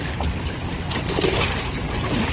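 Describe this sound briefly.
Outdoor sea ambience: a steady low rumble of wind on the microphone over open water, with faint scattered small sounds.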